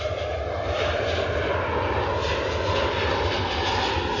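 Jet engines of a P-8 Poseidon running at high power as the aircraft rolls down the runway: a loud steady roar that grows a little after the start, with a whine that slowly falls in pitch in the second half.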